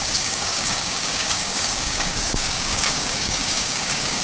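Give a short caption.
Heavy rain pouring steadily in a thunderstorm.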